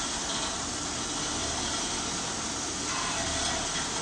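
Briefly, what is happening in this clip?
Horizontal CNC boring machine running.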